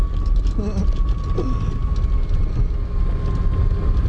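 Golf cart driving over the course: a steady high whine over a low rumble, with a second, lower steady tone joining about two seconds in.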